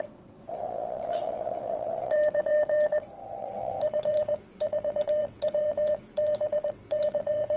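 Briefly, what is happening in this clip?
Morse code from a Weber Soda Pop 40 m CW transceiver through a small speaker.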